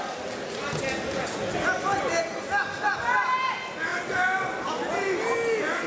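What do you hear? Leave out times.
Many voices shouting and calling at once, as spectators and coaches yell during a wrestling bout.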